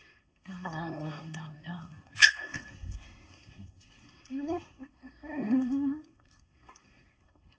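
Cavapoo puppies whimpering, with one sharp, high rising yelp about two and a half seconds in.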